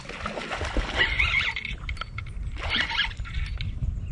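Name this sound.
water splash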